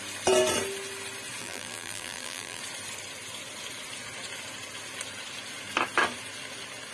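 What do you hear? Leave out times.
Chicken sizzling in a hot stainless steel pot, the sizzle strongest as liquid is poured over it and slowly dying down. Several sharp knocks of utensils against the pot come through it as the food is stirred with a wooden spatula.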